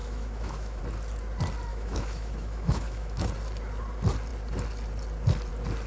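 Hand mixing rice and chicken curry on a steel plate: soft wet squishes and light taps, starting about one and a half seconds in and coming roughly once or twice a second, over a steady low hum.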